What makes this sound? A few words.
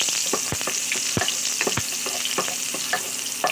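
frying garlic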